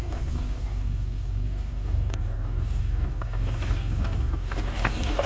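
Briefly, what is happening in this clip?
4x4 SUV engine running under load on a rough dirt track.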